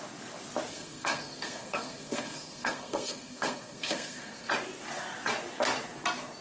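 Spoon stirring diced raw mango with spice powders and sesame oil in a nonstick frying pan, scraping and tapping the pan in irregular sharp strokes about twice a second.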